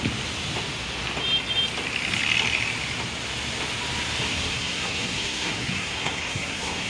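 Steady low mechanical rumble under a wind-like hiss, with two short high peeps about one and a half seconds in.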